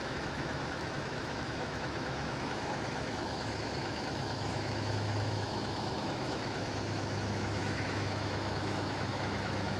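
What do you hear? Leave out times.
Intercity coach's diesel engine idling with a steady low hum.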